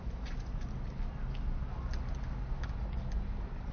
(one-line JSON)
{"title": "marina, Novigrad - squeaking sailing boat, ropes", "date": "2014-08-25 18:33:00", "description": "marina ambience, quiet afternoon, soft waves, wooden sailing boat, voices ...", "latitude": "45.32", "longitude": "13.56", "altitude": "18", "timezone": "Europe/Zagreb"}